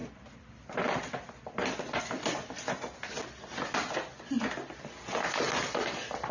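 Paper gift bag rustling and crinkling on and off as a small dog is fitted into it and handled, starting about a second in.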